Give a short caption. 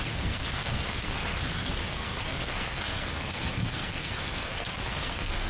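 Steady rain falling.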